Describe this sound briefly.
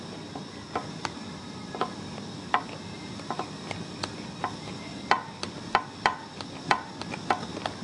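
Metal spoon clicking and scraping against a plastic lunchbox as someone eats, in irregular sharp clicks.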